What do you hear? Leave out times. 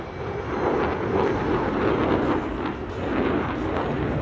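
F-35A Lightning II fighter jet's engine noise as it flies a hard-banking demonstration pass.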